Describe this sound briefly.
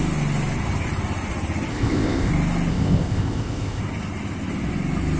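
A few sharp clicks.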